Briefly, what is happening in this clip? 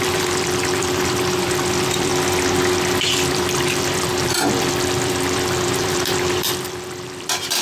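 Tomato egg curry gravy bubbling at the boil in a pan, a steady low hiss. Raw eggs are cracked and dropped into it, giving several short sharp taps and clicks.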